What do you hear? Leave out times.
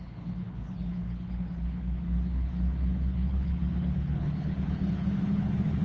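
Two-car JR West KiHa 120 diesel railcar idling at the platform.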